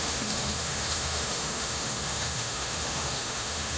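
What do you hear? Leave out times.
Chicken pieces, cooked and nearly dry, sizzling steadily in oil in a metal kadai as chicken chukka finishes dry-frying without water.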